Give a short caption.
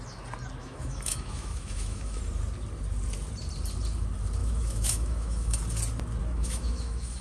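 Leafy garden herbs being picked by hand: leaves rustling and stems snapping in a scatter of sharp clicks, over a low steady rumble.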